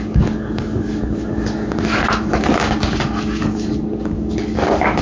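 Pages of a hardcover picture book being opened and turned by hand: a light click, then two short paper rustles, the second near the end, over a steady low hum.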